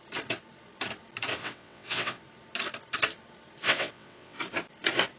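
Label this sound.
nail polish bottle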